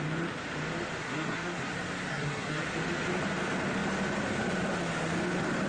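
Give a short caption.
Land Rover Discovery TD5's five-cylinder turbodiesel working hard under load while crawling off-road, its pitch shifting up and down.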